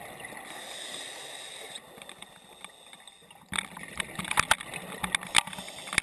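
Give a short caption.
Scuba diver breathing through a regulator underwater.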